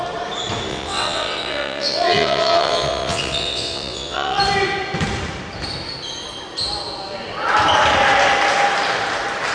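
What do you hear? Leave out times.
Basketball game sounds in a large gym hall: the ball bouncing on the wooden court in a run of short knocks.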